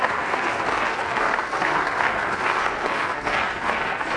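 Steady applause from many members of a parliament chamber, answering a speaker's point.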